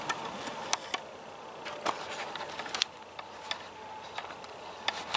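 Irregular short clicks and taps over a steady faint outdoor hiss.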